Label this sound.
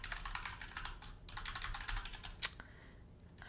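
computer keyboard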